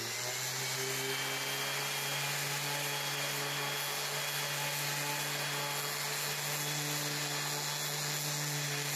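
Electric random orbit sander with coarse 80-grit paper spinning up, then running steadily as it sands a rough-sawn cherry slab. The sound cuts off suddenly near the end.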